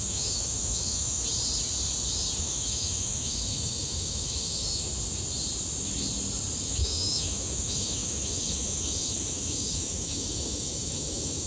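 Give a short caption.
Insects singing.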